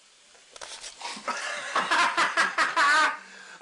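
Loud burst of excited laughing and exclaiming from men's voices, mixed with knocks and handling noise, starting about a second in and stopping just before the end.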